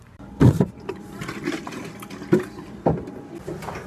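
A few sharp knocks and clunks over a steady low hum, the loudest knock coming about half a second in.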